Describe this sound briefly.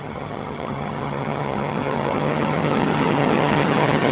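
Taiwan Railways freight train, a locomotive hauling open hopper wagons, passing through an underground station platform.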